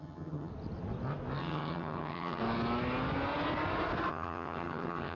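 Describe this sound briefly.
Rally cars driving flat out on a closed stage, engines revving hard through the gears, the pitch climbing with each acceleration, dropping at the shifts and braking, and rising again as the next car approaches.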